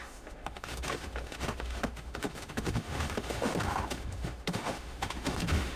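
A rapid, irregular clatter of knocks and thuds on a boat deck as a freshly gaffed fish and gear are handled, over a steady low hum.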